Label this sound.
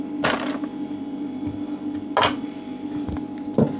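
kitchen knife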